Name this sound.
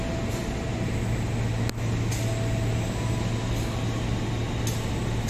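train horn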